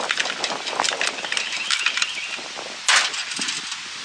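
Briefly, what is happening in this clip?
Wood pellets trickling out of a pellet smoker's hopper into a plastic bucket, a dense patter of small clicks that thins out and fades.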